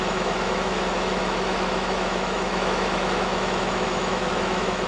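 A vintage vacuum cleaner's motor running steadily, a loud even rush of air over a low hum, cutting off near the end.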